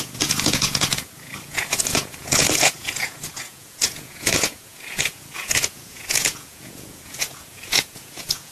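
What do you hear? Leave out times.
A cat chewing a whole mouse, crunching through its bones: an irregular run of sharp crunches and clicks from its teeth, coming in bursts with short pauses between.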